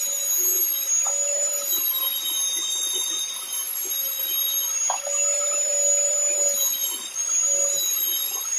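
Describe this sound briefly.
Small electric motor spinning a wire wheel brush with a steady high whine, while a rusty steel shear blade is pressed against the bristles at times, scraping off rust. A few light clicks come through.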